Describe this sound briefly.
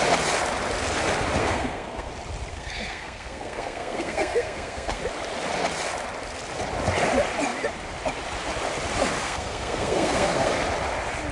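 Small sea waves washing over a pebble shore, with splashing from people swimming and crawling through the shallow water.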